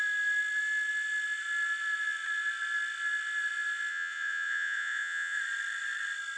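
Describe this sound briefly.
Cicadas singing: several steady high-pitched tones at different pitches overlap, some dropping out and others joining.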